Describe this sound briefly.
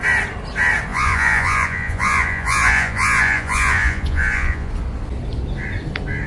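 Crows cawing.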